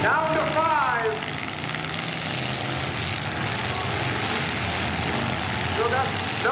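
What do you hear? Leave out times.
Several full-size demolition derby cars' engines running hard together, with repeated revs rising and falling in pitch as the cars push and ram on the dirt arena.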